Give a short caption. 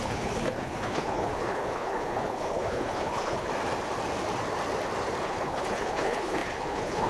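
Empty double-deck car-carrier freight wagons rolling past at speed, a steady, loud noise of wheels running on the rails.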